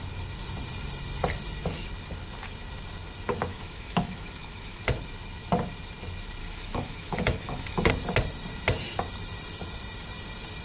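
Wooden spoon stirring chicory leaves through rice and chicken in a non-stick frying pan, knocking and scraping against the pan in irregular clicks, with a busier run of knocks about two-thirds of the way through. Under it the broth simmers with a faint steady hiss.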